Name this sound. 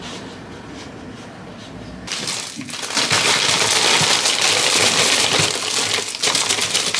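plastic bag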